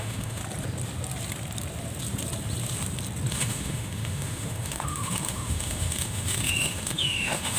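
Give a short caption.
Open fire of dry palm fronds and sticks crackling, with scattered sharp pops. Birds chirp a few times in the background, including quick repeated trills.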